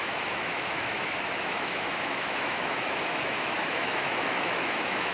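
A steady rushing noise, even and unbroken, with no distinct knocks or clicks.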